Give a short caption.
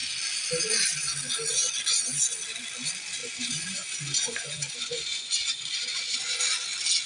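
Gas welding torch flame hissing steadily while aluminium is welded, with scattered light clicks.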